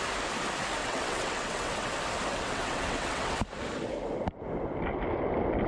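Small waterfall rushing and splashing over rock close to the microphone, a loud, steady rush of water. About three and a half seconds in it breaks off twice briefly, then continues duller, with small splashes.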